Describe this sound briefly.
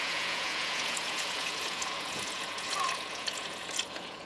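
Water poured from a kettle into a stainless steel pot of frying pork and pork liver, hissing and sizzling as it hits the hot pan.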